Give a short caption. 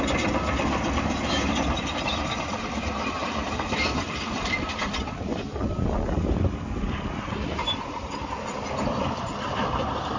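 Heavy diesel earthmoving machinery running steadily: dump truck and bulldozer engines.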